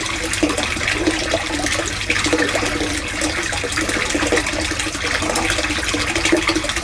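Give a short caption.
Steady running, splashing water in a plastic koi tub.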